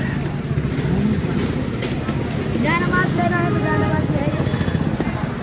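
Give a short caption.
Busy street traffic.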